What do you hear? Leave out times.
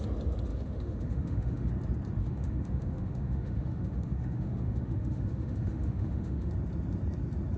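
Diesel locomotive running with a heavy, steady low rumble.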